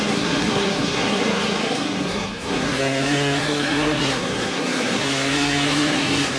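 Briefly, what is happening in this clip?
Supercharged V8 engines held at high, steady revs through burnouts, including the Hellcat-swapped 1968 Dodge Charger's supercharged 6.2-litre Hemi. The pitch holds steady.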